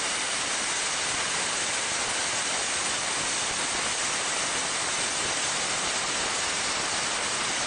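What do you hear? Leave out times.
Hypertherm MaxPro200 plasma torch cutting 25 mm Hardox steel plate at 200 amps. The plasma arc and its air jet make a loud, steady hiss, with a thin high whine on top.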